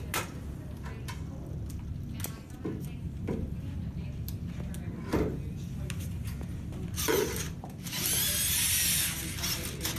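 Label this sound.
robot motor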